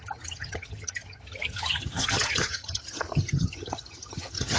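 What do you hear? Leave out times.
Many tilapia churning and splashing at the surface of a crowded pond as they feed, a constant irregular patter of small splashes.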